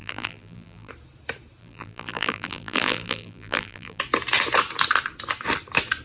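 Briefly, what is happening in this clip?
Foil lid being peeled off a plastic yogurt cup.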